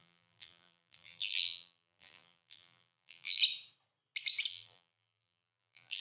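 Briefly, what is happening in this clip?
Lovebird giving loud, shrill, chattering calls in short bursts, one after another with brief gaps and some quicker clusters.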